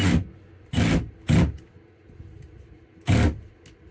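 Milwaukee Fuel cordless drill with a Phillips bit running in five short bursts, backing out the screws of a window-shade mounting bracket.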